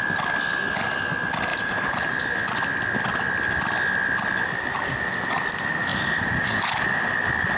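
Horse's hoofbeats on a sand arena footing at a trot, an even beat about twice a second, with one louder strike about six and a half seconds in. A steady high-pitched tone runs underneath.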